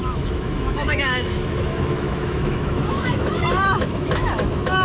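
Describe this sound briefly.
Roller coaster ride: a steady loud rumble of the train on the track and wind on the microphone, with riders' voices and shouts rising and falling over it.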